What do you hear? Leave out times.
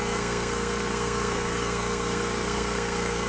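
Hatlapa W 220 reciprocating air compressor running steadily under test, a loud even machine drone with several steady tones and no change in speed or load.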